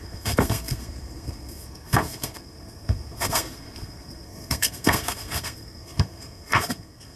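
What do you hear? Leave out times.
Kitchen knife cutting an eggplant into chunks on a wooden cutting board, the blade knocking on the board about a dozen times at uneven intervals.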